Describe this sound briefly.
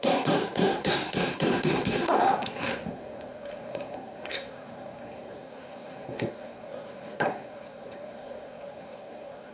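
Small hammer tapping a pin punch to drive pins out of a Smith & Wesson M&P pistol frame.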